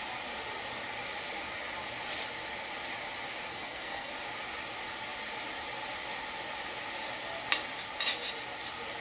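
Steady mechanical hum of a ship heard inside a passenger cabin. A few short clicks and rustles from handling things on the table come about seven and a half seconds in.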